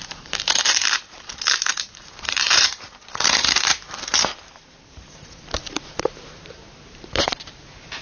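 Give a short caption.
Fabric sports bag being handled.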